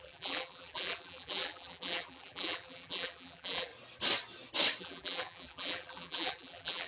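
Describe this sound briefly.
Kapalabhati breathing.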